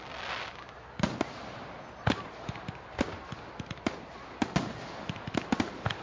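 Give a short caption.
Fireworks going off: a quick, irregular string of sharp bangs and crackling pops.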